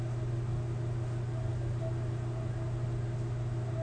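Steady low hum of the recording's background noise, with faint higher steady tones above it and no other event.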